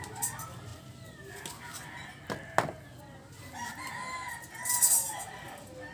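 A rooster crowing in the background, with one long held call starting about four seconds in. A single sharp knock comes shortly before it, and there is brief rustling handling noise during the call.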